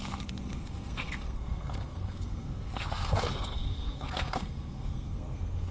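Shallow muddy water sloshing and splashing as a person wades knee-deep through it, with several short splashes, the loudest about three seconds in, over a steady low rumble.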